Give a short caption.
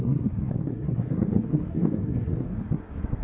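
Wind blowing across the microphone: a low, uneven rushing noise that rises and falls.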